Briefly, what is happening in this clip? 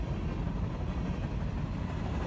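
Freight train of tank cars, boxcars and covered hoppers rolling past close by: steel wheels rumbling on the rails, with a steady run of clicks as the wheels cross rail joints.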